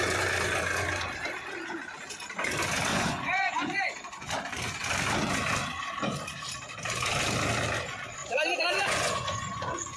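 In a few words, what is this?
diesel engine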